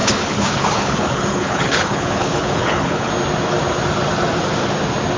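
Automatic screen printing press running: a steady machine hum with sharp mechanical clacks from its moving parts, a quick cluster at the start and single ones about a half, one and a half and two and a half seconds in.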